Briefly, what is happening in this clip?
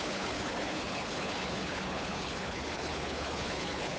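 Freight train of autorack cars rolling past, its steel wheels running steadily on the rails.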